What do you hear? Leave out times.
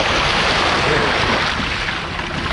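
Steady wind rumble on the microphone over the wash of shallow sea water lapping at the shore.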